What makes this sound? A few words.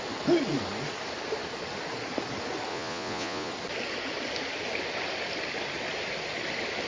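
stream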